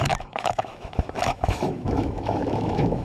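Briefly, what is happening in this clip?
River water lapping and sloshing against an aluminium canoe hull.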